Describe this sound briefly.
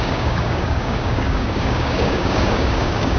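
Wind buffeting the Sony α6400's built-in microphone, which has no windscreen: loud, steady wind noise with a deep rumble that never lets up.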